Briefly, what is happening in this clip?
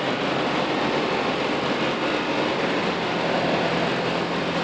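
Steady mechanical running noise of a truck-mounted crane at work: the truck's engine running to power the hydraulic boom.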